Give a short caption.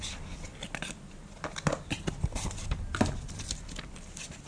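Paper-and-cardboard packaging of an Apple power adapter being opened and handled by hand: box flaps, paper inserts and a paper tray crinkling, rustling and clicking in short irregular bursts. A low rumble comes and goes underneath, in two long stretches.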